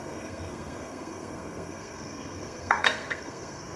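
Half a cup of cooking oil poured from a plastic measuring cup into a nonstick wok, over a steady low hiss, with a few sharp clinks of the cup and pan about two and a half seconds in.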